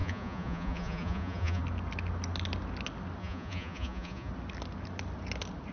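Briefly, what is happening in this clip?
A tortoiseshell cat eating dry cat food from a glass bowl: irregular sharp crunches and clicks as it chews.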